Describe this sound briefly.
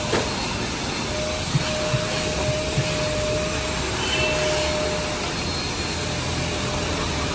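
Car-wash equipment running: a motor whine that rises as it starts up and settles to a steady pitch, over a continuous loud hiss, with scattered clicks and knocks.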